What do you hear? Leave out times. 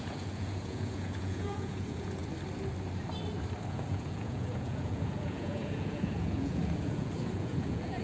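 Street traffic noise: a steady, rough rush from passing cars and scooters on a busy road, with indistinct voices in the background.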